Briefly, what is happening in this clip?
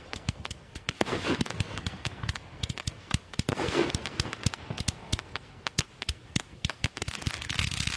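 Consumer aerial fireworks going off close by: a rapid, uneven run of launches, bangs and crackles from shells bursting overhead.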